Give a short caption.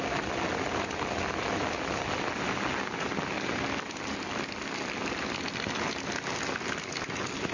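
Heavy rain pouring steadily onto a flooded street, a dense, even hiss of rain hitting standing water and pavement.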